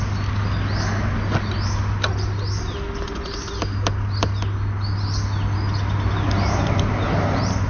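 A bird calling in a steady series of short, falling chirps, about one a second, over a steady low hum that drops out briefly around three seconds in. A few sharp clicks come in between, as the motorcycle's ignition key and handlebar switches are worked.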